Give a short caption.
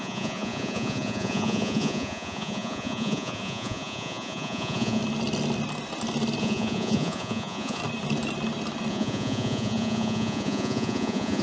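Electric hand mixer running steadily, its beaters whipping cream cheese with a little cream in a plastic bowl.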